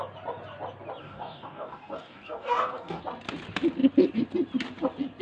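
Chickens clucking softly, in short repeated pulses, with a few faint scattered knocks.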